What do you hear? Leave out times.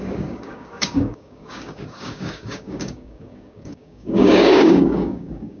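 Small magnetic balls being handled.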